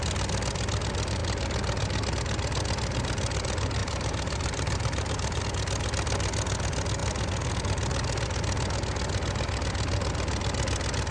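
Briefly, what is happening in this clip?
Hino V8 F20C diesel engine of a puddling tractor running steadily.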